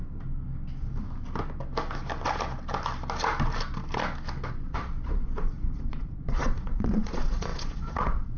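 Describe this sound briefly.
Trading-card packs and packaging being handled and torn open by hand.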